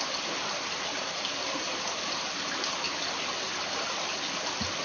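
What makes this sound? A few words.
running water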